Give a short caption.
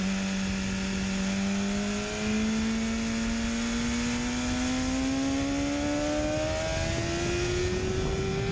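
2019 BMW S1000RR's inline-four engine, fitted with an Akrapovic exhaust, heard on board at speed.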